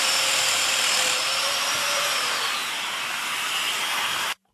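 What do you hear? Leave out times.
Dust extractor running steadily.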